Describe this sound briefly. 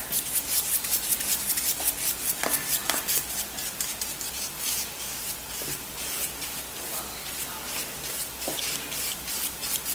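Flat paintbrush stroking gouache across sketchbook paper.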